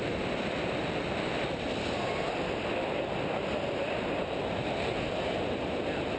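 Airflow buffeting a small camera microphone during a tandem parachute descent under an open canopy: a steady, loud rumble of wind noise with no breaks.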